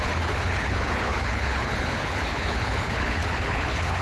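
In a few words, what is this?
road traffic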